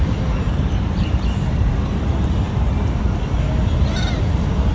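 Steady low rumble of outdoor background noise, with one brief high call about four seconds in.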